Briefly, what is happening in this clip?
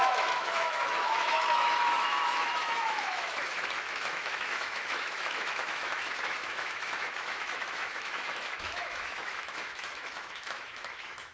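A congregation clapping and cheering.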